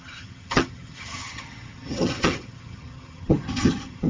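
A handful of light knocks and clunks as items are set down and moved about on a small wooden side table, spread unevenly through the few seconds, with two close together near the end.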